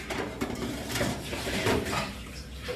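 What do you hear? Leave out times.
Metal baking tray clattering and scraping as it is slid onto the wire rack of a small electric oven.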